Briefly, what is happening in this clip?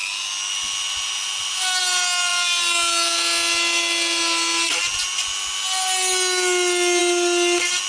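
Cordless drill running steadily as it bores a hole through an RC boat hull.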